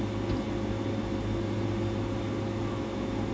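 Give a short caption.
Steady low hum with a faint hiss, unchanging throughout: background noise of a machine or electrical kind.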